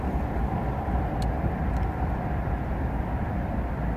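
Steady low rumbling background noise at the waterside, with a couple of faint ticks in the middle.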